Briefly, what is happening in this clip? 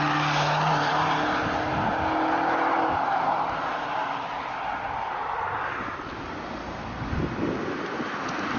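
Camouflaged BMW X5 M prototype's twin-turbo V8 running hard past on track.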